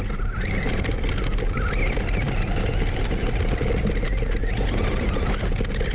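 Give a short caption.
Traxxas Stampede RC monster truck driving fast over loose gravel, heard from on board: the drivetrain runs with the tyres crunching and spraying stones.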